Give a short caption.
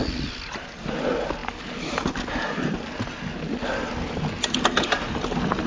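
Mountain bike being ridden over rough trail.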